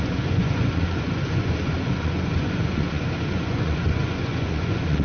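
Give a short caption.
Steady low rumble of a car heard from inside the cabin.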